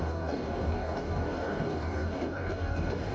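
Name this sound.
train horn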